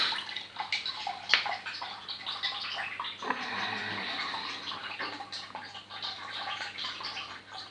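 Water splashing and dripping in a shallow plastic tub as turtles swim and bite at floating radicchio and lettuce leaves, with small irregular clicks.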